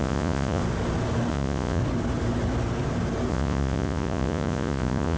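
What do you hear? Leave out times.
Atlanta airport's Plane Train, a rubber-tyred automated people mover, running steadily at speed through its tunnel, heard from inside the car: a constant running rumble with a low motor hum.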